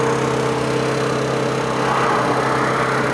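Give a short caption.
Ferrari 430 Scuderia's 4.3-litre V8 idling steadily as the car creeps along.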